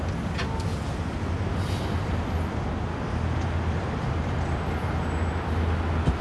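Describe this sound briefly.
City street traffic: a steady low rumble of passing road vehicles.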